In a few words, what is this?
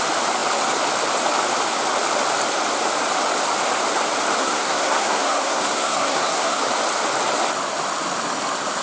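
stream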